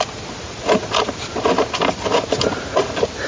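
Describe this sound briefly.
Small metal clicks and taps of bolts being threaded by hand through a steel valve-mounting bracket, irregular and scattered.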